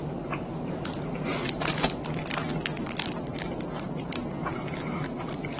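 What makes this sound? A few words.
plastic wrapper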